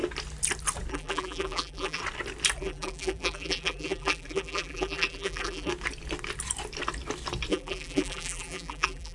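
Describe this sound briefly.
Close-miked eating of a seafood boil in butter sauce: continuous wet squelching, smacking and chewing as gloved hands work the saucy seafood and it is eaten.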